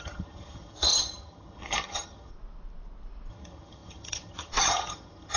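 A metal spoon prying open boiled ark cockles (sae-kkomak) over a stainless steel pot: a string of irregular clicks and clinks of spoon on shell and shells against the pot. The loudest clink comes about four and a half seconds in.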